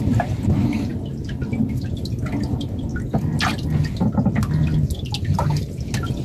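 Irregular water drips and small splashes in the water-filled hold of a fishing boat where live hilsa are swimming, with a couple of louder splashes, about half a second in and near the end.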